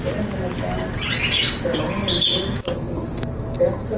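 A puppy chewing a pink rubber squeaky toy makes it squeak twice: a longer squeak about one and a half seconds in, then a shorter, louder one a second later.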